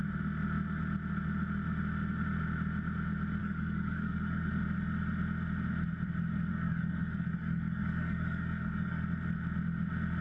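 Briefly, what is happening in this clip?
KTM 125 Duke's single-cylinder four-stroke engine running at a steady cruise.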